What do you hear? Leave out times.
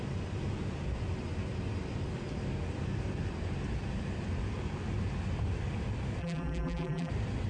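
Cockpit noise of an ATR 72-600 turboprop airliner rolling along the runway on its landing roll: a steady, loud rumble of its twin Pratt & Whitney PW127 turboprop engines and propellers, heard from inside the flight deck.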